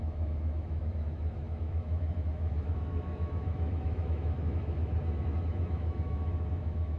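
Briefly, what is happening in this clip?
Gleaner S98 combine harvesting wheat: its engine and threshing run with a steady rushing noise, heard from out in the field.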